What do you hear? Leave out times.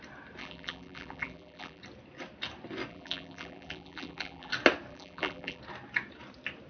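Close eating sounds: a person chewing a mouthful of chicken biryani.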